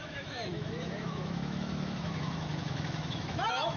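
An engine idling with a steady low hum, under a few short calls from men in the crowd at the start and the end.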